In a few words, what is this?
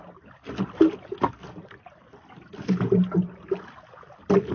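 boat hull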